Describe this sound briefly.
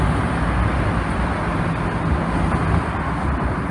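Road traffic.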